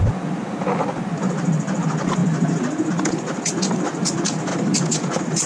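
Irregular light ticks and rustles of paper being handled and set down on mat board, starting about halfway through, over a steady low hum.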